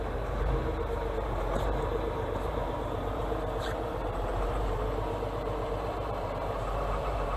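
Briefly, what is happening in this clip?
Atlas 1602 hydraulic excavator's diesel engine running steadily as the machine drives, heard from the cab.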